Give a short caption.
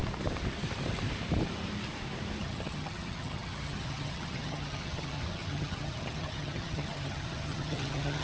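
Gusty typhoon wind buffeting the microphone in a heavy, uneven rumble, over a hiss of rain and wet pavement.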